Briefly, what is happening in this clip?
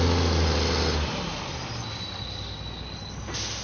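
Mack MR garbage truck's diesel engine running as it pulls forward.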